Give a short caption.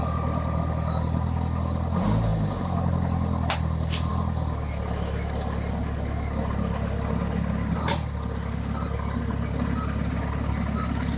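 Engine of a Princeton PB70 truck-mounted forklift running steadily as it drives over a dirt site.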